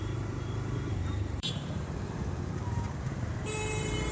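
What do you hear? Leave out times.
A TVS Raider 125's single-cylinder engine runs as the motorcycle rides through city traffic.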